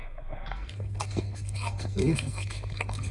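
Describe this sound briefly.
French bulldog chewing Wotsits cheese puffs: a steady run of short, crisp crunches.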